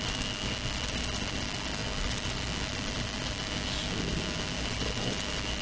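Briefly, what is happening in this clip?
Steady background hiss and low hum with a faint constant high tone, like room or equipment noise on a meeting recording; no distinct event stands out.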